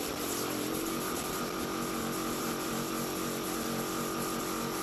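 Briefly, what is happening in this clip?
Shop air compressor running steadily while it supplies a paint spray gun.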